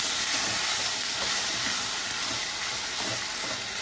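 Onion and ginger-garlic masala frying in oil in a kadhai, with red chilli powder just added: a steady sizzle, with a few light clicks of the stirring spoon.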